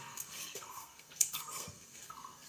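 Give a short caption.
Someone eating instant noodles and boiled egg with a metal spoon from a ceramic plate: the spoon clinks and scrapes on the plate again and again.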